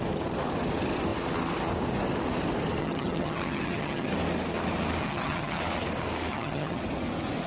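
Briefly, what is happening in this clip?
Turbine-powered Bell helicopters, a Bell 206L LongRanger and a Bell 407, taking off and climbing away overhead: steady rotor and turboshaft engine noise.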